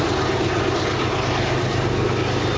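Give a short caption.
Diesel pusher locomotive at the rear of a heavy freight train, its engine running under load as it climbs.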